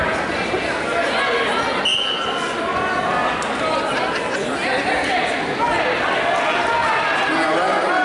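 Spectators' voices talking over one another in a large gymnasium, with a short high whistle blast about two seconds in: the referee's whistle starting the wrestling match.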